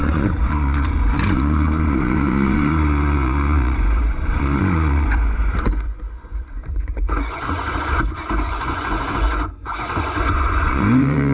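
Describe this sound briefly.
Enduro dirt bike engine running under load on a woods trail, its pitch rising and falling as the throttle is opened and closed.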